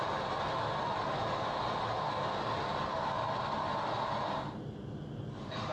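A steady rushing noise that cuts off about five seconds in.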